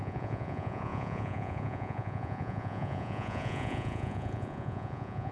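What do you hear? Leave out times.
Yamaha R15 V3's 155 cc single-cylinder engine idling steadily with an even low pulse, amid street traffic.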